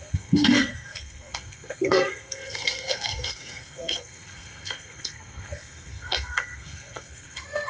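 Metal dishes and spoons clinking and knocking while people eat: scattered small clicks, with louder knocks under a second in and about two seconds in.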